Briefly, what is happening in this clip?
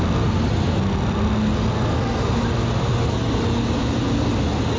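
Several small dirt bike engines running hard together, a steady buzzing with a dense noisy wash over it.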